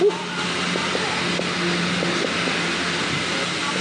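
Steady workshop hum and hiss with a constant low tone. A short voiced sound comes about a quarter second in, and a few faint clicks follow.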